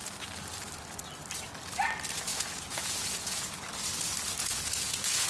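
Dry arugula seed stalks being shaken and beaten over a plastic sheet: brittle seed pods crackle and rustle as they split, and the plastic sheet crinkles. The rustling grows busier and louder about four and a half seconds in.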